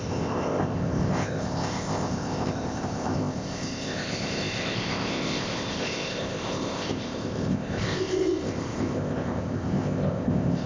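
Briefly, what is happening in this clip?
Freight train of autorack cars rolling past close by: a steady rumble and rattle of steel wheels on the rail, with clicks over the rail joints and high-pitched wheel squeal that comes and goes.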